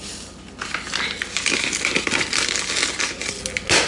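Foil cheese-powder packet crinkling as it is handled and shaken out over the pot, starting about a second in. A single sharp tap near the end.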